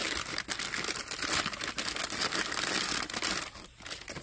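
Crumpled white packing paper crinkling and rustling as an object is unwrapped from it by hand. The crinkling stops shortly before the end.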